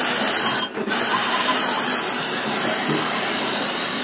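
Aerosol spray-paint can hissing as red paint is sprayed onto a metal gas-stove burner stand, with a brief break about a second in.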